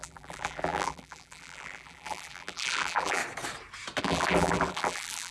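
Pages of a hardcover picture book being turned and the book handled: a few bouts of paper rustling with small taps and clicks.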